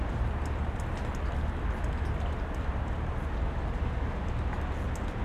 Britzer Verbindungs-Kanal, Baumschulenweg, Berlin - ship passing, engine drone
canal (Britzer Verbindungskanal), cargo ship passing, engine drone, waves
(SD702, Audio Technica BP4025)
Berlin, Germany, 17 August